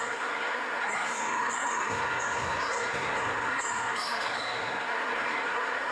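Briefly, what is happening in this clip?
Basketball shoes squeaking on a hardwood court: many short, high chirps scattered throughout, over a steady hum filling the hall.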